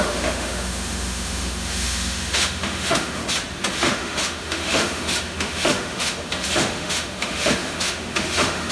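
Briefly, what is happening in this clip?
Vulcan No. 1 air-powered pile hammer driving a timber pile.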